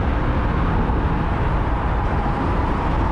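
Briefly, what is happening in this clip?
Kawasaki Vulcan S 650's parallel-twin engine running at speed under a steady rush of wind and road noise.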